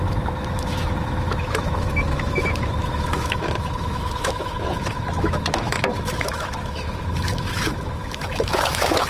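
A steady whine from the boat's electric trolling motor over a low rumble of wind and water, with scattered knocks. About eight and a half seconds in comes a burst of splashing as a hooked crappie thrashes at the boat's side during a fumbled netting.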